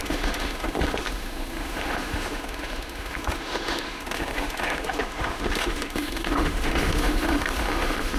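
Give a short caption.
Mountain bike rolling down a dirt singletrack: continuous tyre and riding noise with frequent knocks and rattles as the bike goes over bumps and roots, over a steady hum.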